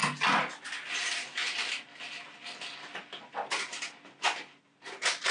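Plastic parts bags rustling and crinkling, with loose Lego pieces clicking and clattering on a tabletop as they are tipped out and sorted. The sound comes as irregular crackles and clicks, with a short lull about four and a half seconds in.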